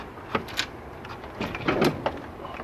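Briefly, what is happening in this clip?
Irregular knocks, clicks and clatter of a supercharger and its hoses being handled and fitted onto a V6 engine.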